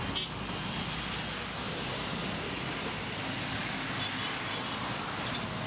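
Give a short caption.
Steady city road traffic: cars passing on an avenue, a continuous hiss with a low rumble underneath.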